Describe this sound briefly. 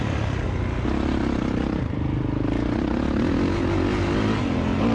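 Kawasaki KX450 four-stroke single-cylinder motocross engine under hard riding, revving up and dropping off again and again, its pitch rising and falling as the throttle is worked through the corners.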